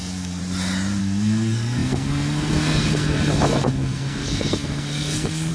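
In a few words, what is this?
car engine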